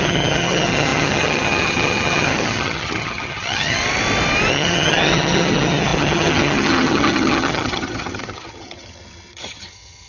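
Durafly Tundra V2's electric motor and propeller, picked up by the onboard action camera: throttled up twice in a rising whine with a rumble of prop wash, then winding down and stopping about eight and a half seconds in. A small click comes near the end.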